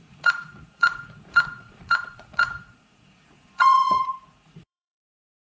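Honeywell 6160RF alarm keypad beeping under key presses: five short beeps about half a second apart, the count of a four-digit code plus one command key. About three and a half seconds in comes a single longer beep, the panel's acknowledgement as the system is disarmed from stay mode.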